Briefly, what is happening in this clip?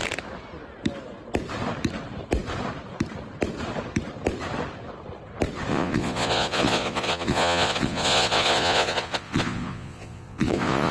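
Smoking Hot consumer fireworks cake firing shot after shot.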